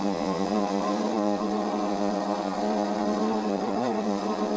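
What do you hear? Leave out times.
Enduro motorcycle engine, heard from on the bike while riding a forest trail.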